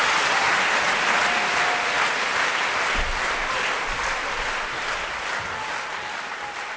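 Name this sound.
audience applause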